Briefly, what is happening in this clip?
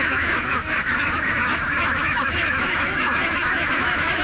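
A flock of domestic ducks, Pekins among them, quacking and calling over one another in a continuous chatter.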